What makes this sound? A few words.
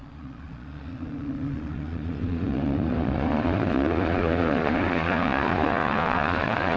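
jet engine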